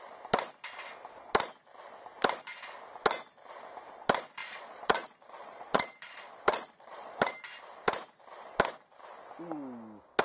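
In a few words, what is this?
pistol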